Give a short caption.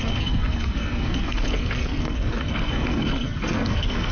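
Cannondale Scalpel Carbon SE 1 full-suspension mountain bike descending rough dirt trail: tyres rumbling over rocks and roots, the bike rattling and clattering with many small knocks.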